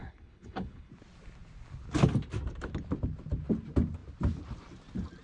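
Knocks and thumps of a boat's fish-box hatch being opened and shut as a freshly caught walleye goes in, the loudest bang about one and a half seconds in.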